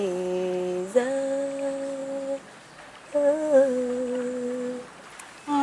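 A woman's voice humming long, held wordless notes, each lasting a second or more, with short breaks between them and a quieter pause near the middle; the pitch steps up slightly after the first note.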